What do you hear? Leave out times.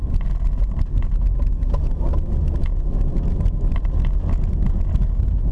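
Car driving along a rutted dirt road, heard from inside the cabin. A steady low rumble of engine and tyres on the dirt, with a few small knocks and rattles.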